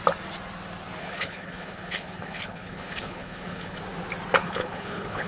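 A steady low hum from a running machine, with scattered light clicks and taps while a cable is fed by hand into a floor drain.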